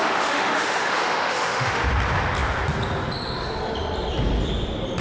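Volleyball rally in a gym: a series of sharp slaps and thuds as the ball is served, passed and set, echoing in the hall over a steady background din. A low rumble starts about one and a half seconds in.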